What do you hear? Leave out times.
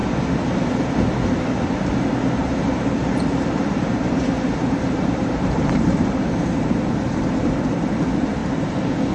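Steady road and engine noise of a car driving at cruising speed, heard from inside the cabin, with a few faint clicks.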